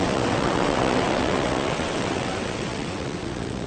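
Ocean surf: a steady rush of waves washing ashore, a little louder in the first two seconds and then easing off.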